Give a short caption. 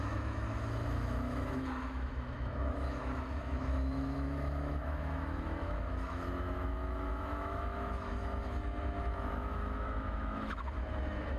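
Onboard sound of a KTM X-Bow's turbocharged four-cylinder engine at speed on a wet track.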